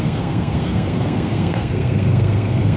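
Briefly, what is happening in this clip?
Steady low rumble of passing road traffic and street noise, with a few faint clicks.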